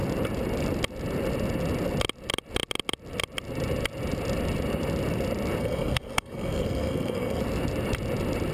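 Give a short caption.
A vehicle driving along a winding road: engine and wind noise picked up by a vehicle-mounted camera, a steady drone broken by brief sudden drops in level several times.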